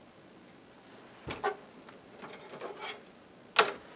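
A couple of soft clicks and faint ticking as the Amiga 3000T board is powered up, then one sharp, loud crack near the end: a power decoupling capacitor on the motherboard blowing, the same one that failed before.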